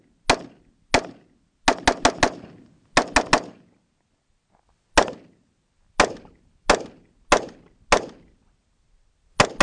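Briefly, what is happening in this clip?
Semi-automatic fire from an AR-15-style rifle.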